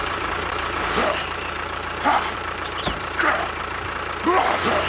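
Tractor engine idling steadily, with short high chirps about once a second over it.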